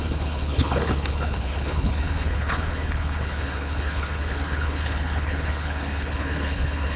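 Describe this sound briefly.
A motor vehicle running with a steady low rumble, with a few sharp clicks and knocks.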